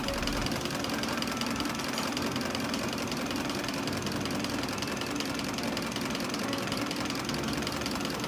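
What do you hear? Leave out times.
Diesel injection-pump test bench running steadily, driving a Denso four-cylinder rotary injection pump during calibration: a continuous mechanical drone with a fast, even pulse.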